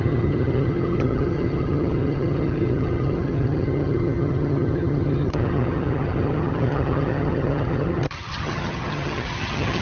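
Jet airliner cabin noise at a window seat beside the wing: a loud, steady low rumble of the engines and rushing air. About eight seconds in it cuts off suddenly to quieter street and traffic noise.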